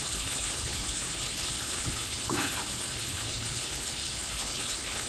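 Beef rolls wrapped around enoki mushrooms sizzling steadily on a tabletop grill plate, with a single short knock about two seconds in.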